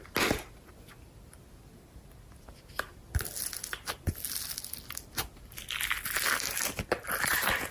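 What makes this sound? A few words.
slime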